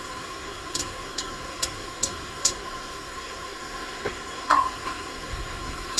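Steady hiss with scattered sharp, light clicks, about eight of them unevenly spaced. About four and a half seconds in comes a louder metallic clink that rings briefly.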